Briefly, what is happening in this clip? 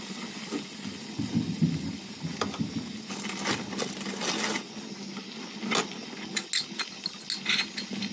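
A tortilla wrap sizzling on a hot ridged grill pan.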